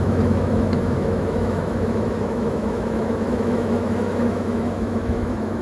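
A dense cluster of honey bees buzzing in a steady hum. A single sharp click sounds just after the start.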